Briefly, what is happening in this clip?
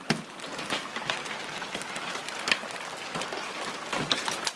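Hailstorm with large hailstones: a steady hiss of hail coming down, broken by many sharp, irregular cracks of stones striking hard surfaces, a few much louder than the rest.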